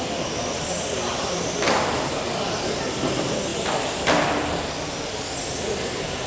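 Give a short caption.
1/12-scale electric on-road RC racing cars running, with a faint high-pitched whine that rises and falls.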